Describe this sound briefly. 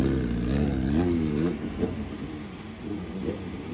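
Kawasaki Z900's inline-four, fitted with a twin-can aftermarket exhaust, revved in quick throttle blips, its pitch swinging up and down. More motorcycle revving follows from a procession of bikes and cars.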